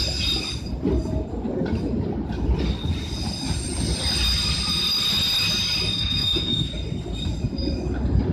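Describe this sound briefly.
Freight train double-headed by two Indonesian diesel-electric locomotives, CC 206 and CC 203, passing close by at speed.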